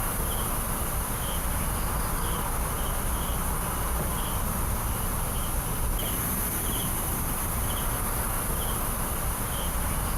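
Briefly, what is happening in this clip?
Night insects, crickets, chirping.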